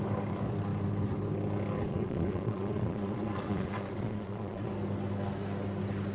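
Hughes OH-6 Loach helicopter running on the ground, its turbine engine and turning main rotor making a steady, even hum that eases off slightly over the few seconds.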